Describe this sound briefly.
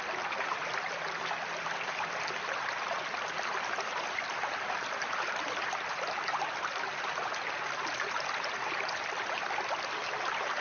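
Pond spillway waterfall pouring a sheet of water into a koi pond: a steady splashing rush that holds even throughout.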